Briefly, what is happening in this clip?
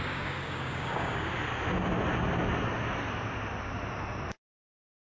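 Steady hum of lathe-shop machinery.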